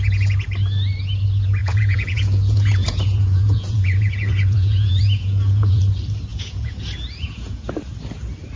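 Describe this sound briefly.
Ducklings peeping.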